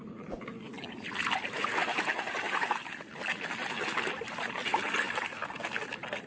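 Muddy water splashing and sloshing as a plastic toy car is swished and scrubbed by hand in a shallow puddle, the splashing getting louder about one and a half seconds in.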